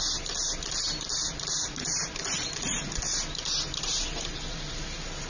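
Trigger spray bottle squirting de-icer onto a frosted car windshield in quick repeated pumps, each a short hiss, about two or three a second. The pumping stops about four and a half seconds in.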